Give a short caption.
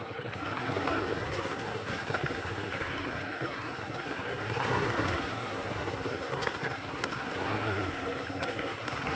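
A vehicle travelling along a rough dirt track: a steady engine and rumble noise, with a few short high chirps above it.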